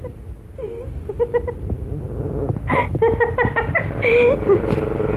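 Small dog giving short, high whining yelps in runs, set off by her own shadow; the calls get louder and come quicker from about two and a half seconds in.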